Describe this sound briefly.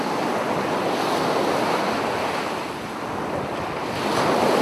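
Ocean surf: waves breaking and washing in as a steady rushing.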